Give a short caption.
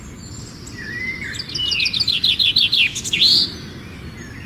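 Several songbirds singing and calling.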